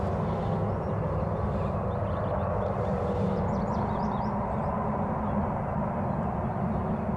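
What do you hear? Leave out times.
Steady low outdoor rumble with faint steady hums, and faint high bird chirps now and then.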